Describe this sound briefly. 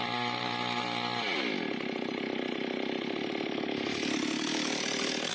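Chainsaw running while cutting wood.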